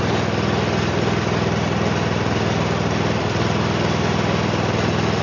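Toro 824 snowblower engine running steadily on its first run, a brand-new machine.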